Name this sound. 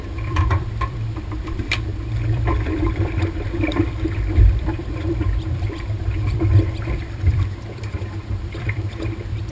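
engine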